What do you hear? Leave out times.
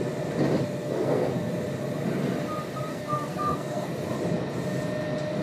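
Kintetsu 1026 series electric train with Hitachi GTO-VVVF traction running at speed, heard from inside the car.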